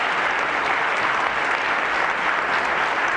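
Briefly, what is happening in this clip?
A large theatre audience applauding, a dense, steady clapping that holds at one level.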